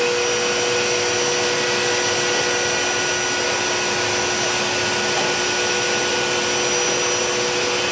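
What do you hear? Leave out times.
Black & Decker plunge router with a 3/4" straight bit running at speed.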